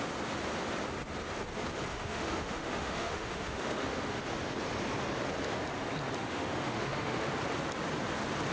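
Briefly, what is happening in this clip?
Steady wind buffeting the microphone over a constant rush of water.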